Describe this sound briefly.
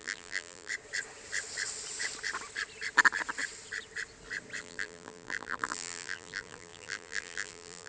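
A mallard brood calling.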